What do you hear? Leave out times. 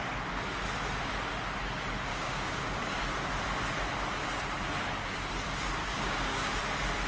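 Steady outdoor background noise across open water.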